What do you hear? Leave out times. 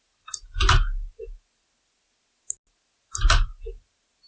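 Scattered faint clicks of computer keyboard keys and a mouse during text editing.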